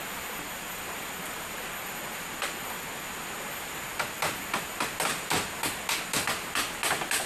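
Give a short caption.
Hammer strikes fixing split-bamboo floor slats.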